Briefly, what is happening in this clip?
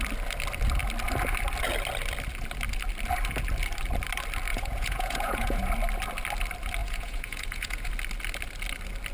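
Muffled underwater sound heard through a GoPro's waterproof housing: water sloshing and gurgling, with scattered faint clicks and crackles throughout.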